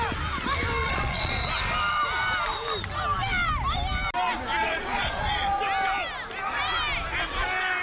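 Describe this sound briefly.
Many voices of spectators and sidelines at a youth football game yelling and cheering through a play, with short whistle blasts.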